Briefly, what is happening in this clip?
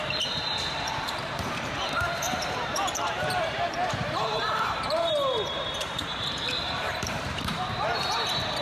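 Indoor volleyball play in a large, echoing hall: sharp slaps of the ball being struck and short high-pitched squeaks recur over a steady hubbub of voices.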